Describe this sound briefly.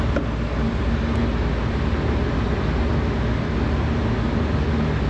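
A loud, steady mechanical drone with a low hum underneath.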